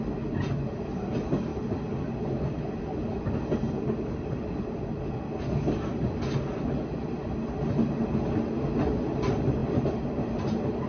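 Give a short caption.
Aizu Railway diesel railcar running along the line, its wheels clicking over the rail joints against a continuous rumble.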